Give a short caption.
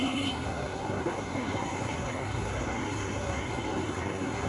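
Steady roar of a large gas burner firing under a giant iron kadai of milk, with the milk bubbling on the hot pan.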